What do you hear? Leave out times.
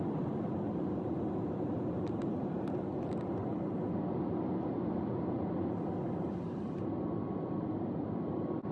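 Jet airliner cabin noise during the climb after takeoff: a steady, loud rush of engine and airflow noise heard inside the cabin.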